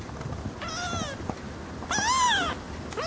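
A young kitten mewing: four thin, high-pitched mews, each rising then falling in pitch, the third the loudest and longest.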